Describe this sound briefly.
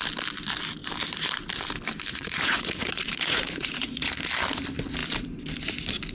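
A trading-card pack wrapper being torn open and crumpled in the hands.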